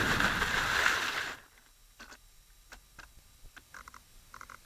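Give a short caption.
Rushing wind and motion noise on a radio-controlled model plane's onboard camera as the plane skids through grass and stops.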